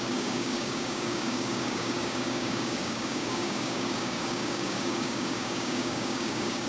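A steady, unchanging hiss with a constant low hum beneath it.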